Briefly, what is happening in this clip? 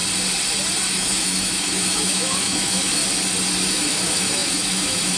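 Geared Shay steam locomotive idling, steam hissing steadily from around its vertical cylinders, with a steady low hum underneath.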